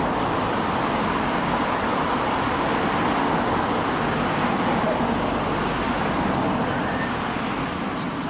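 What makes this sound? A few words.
jet engine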